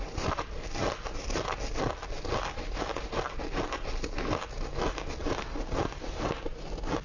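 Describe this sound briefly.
Shaved ice being chewed, crisp and dry, in a rapid run of crunches one after another.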